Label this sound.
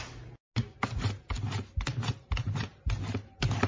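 dog paw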